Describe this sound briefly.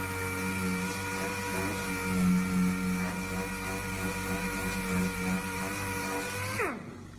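Air-powered random orbital sander with self-vacuum running at full speed, a steady high whine with air hiss as it sands a rusty steel plate.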